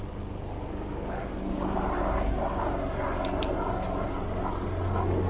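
Aircraft engine drone, steady with a held low hum, swelling a little in the middle, which the rider takes for a helicopter.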